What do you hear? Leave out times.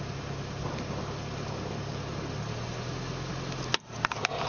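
A car idling and creeping forward while its tyre crushes plastic bottles and other objects: several bursts of sharp cracks and crunches over a steady low engine hum, which changes abruptly between short clips.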